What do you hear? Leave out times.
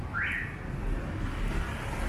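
Street traffic: a steady low rumble of vehicle engines.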